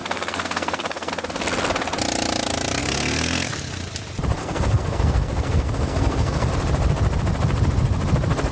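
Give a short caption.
Helicopter rotor and turbine noise heard from aboard a helicopter: a steady low hum with a rough, beating chop. It changes abruptly several times in level and tone.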